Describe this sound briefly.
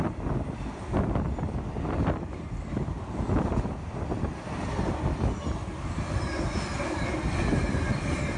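Container freight train's flat wagons rolling past at speed, the wheels clicking over rail joints again and again.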